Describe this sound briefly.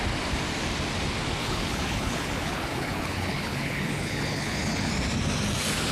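Steady city traffic noise.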